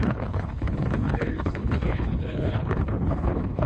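Wind buffeting the microphone on the open deck of a moving ferry: a steady low rumble with frequent crackles.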